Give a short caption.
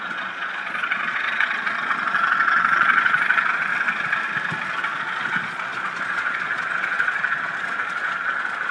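Sound-fitted Bachmann Class 37 model diesel locomotive passing with its train: the decoder's engine sound through the model's small speaker, mixed with wheels running on the rails.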